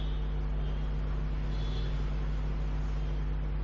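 Steady low electrical hum with a buzz of overtones, unchanging in level: mains hum picked up through the microphone and sound system.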